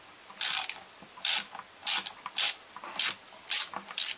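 Screwdriver turning out the cover screws of an Audi vacuum pump, in about seven short scratchy bursts roughly half a second apart, one with each turning stroke.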